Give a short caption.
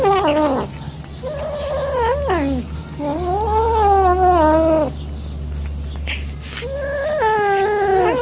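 Siamese kittens yowling over a piece of fish as they eat: a string of long, wavering, drawn-out yowls one after another, the food-guarding warning of cats that won't share their meal.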